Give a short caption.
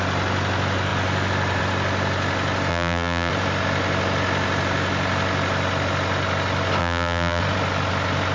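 John Deere 2850 tractor's four-cylinder diesel engine running steadily at low speed while the tractor is driven slowly.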